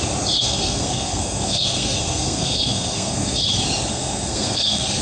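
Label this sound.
bird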